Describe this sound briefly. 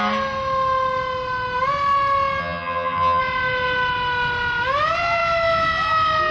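Emergency vehicle sirens.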